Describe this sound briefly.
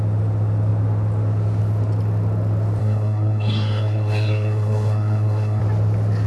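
Loud, steady low electrical hum.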